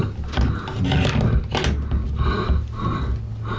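Fast, heavy breathing through a gas mask, a rasping breath about every two-thirds of a second, with a few sharp clicks of handling in between.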